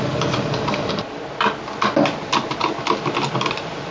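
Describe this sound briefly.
Small screwdriver driving a screw into the plastic underside of a Corsair M65 mouse: faint, irregular light ticks and clicks of the tool bit and the plastic shell.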